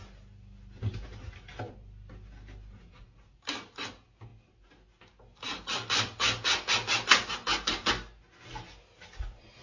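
Cordless drill driving pocket screws into a wooden board joint, the screw grinding and rasping into the wood. A couple of short bursts come first, then a longer, quick rhythmic series of rasps in the middle, the loudest part.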